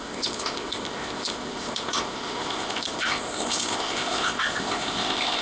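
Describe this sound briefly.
Close-miked chewing of crispy fried boneless danggit (dried rabbitfish) with rice: irregular sharp crunches and wet mouth clicks.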